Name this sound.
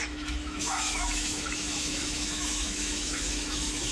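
kitten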